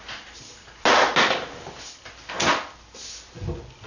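Wooden bathroom vanity drawers and cabinet doors being yanked open and shut in a hurried search: a loud clatter about a second in, another about a second and a half later, then fainter knocks near the end.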